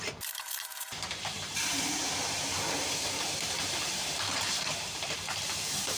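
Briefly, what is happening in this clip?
Fine bulgur pouring from a plastic bag into a plastic storage canister.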